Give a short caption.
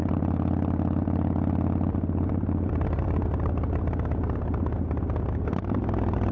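Harley-Davidson Forty-Eight 1200XL air-cooled V-twin running through loud Vance & Hines exhaust pipes while riding. The note is steady under throttle.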